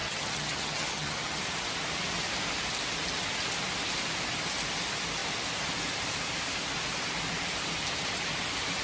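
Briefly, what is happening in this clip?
Heavy rain falling steadily: an even, unbroken hiss with a few sharper drop ticks here and there.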